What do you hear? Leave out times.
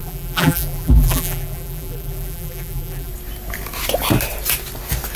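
Handling noises from a hardcover picture book being held up and moved about: a few knocks and thumps.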